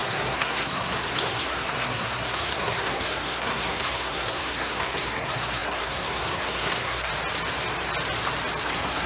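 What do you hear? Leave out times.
Steady rain falling on leaves and into a puddle on pavement, with many small drop ticks.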